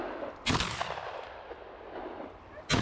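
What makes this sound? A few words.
shotgun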